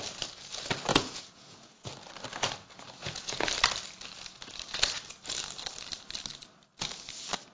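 Clear plastic shrink-wrap being torn off a card box and crumpled in the hand: an irregular run of crinkles and crackles, with a short pause near the end.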